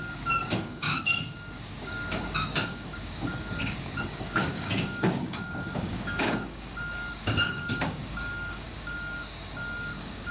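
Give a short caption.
Komatsu PC360 excavator's diesel engine running while it tracks across a lowbed trailer toward the ramps.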